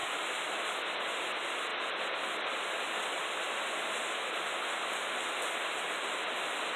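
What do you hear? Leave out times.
Steady rain falling, an even hiss throughout.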